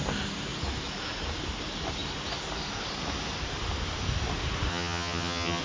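Steady outdoor background noise with a faint high insect hum and an uneven low rumble.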